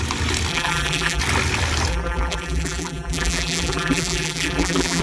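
A garden hose stream splashing steadily into a shallow clay water bowl, filling it.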